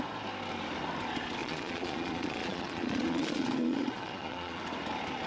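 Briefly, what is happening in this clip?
2024 Husqvarna TE300's two-stroke single-cylinder engine running under riding load, revving up in several swells and falling back between them.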